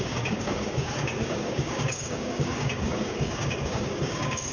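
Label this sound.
packing machine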